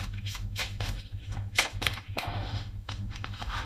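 A deck of Tarot de Marseille cards being shuffled by hand: an irregular run of short, soft card clicks and slaps as the cards are passed from hand to hand.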